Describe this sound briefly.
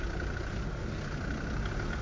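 Land Rover Discovery 4WD engine running steadily as the vehicle drives slowly along a dirt track, with a steady high whine over the low rumble.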